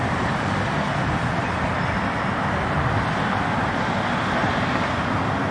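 Steady outdoor background noise: wind rumbling on the microphone over a constant hiss, with no distinct event.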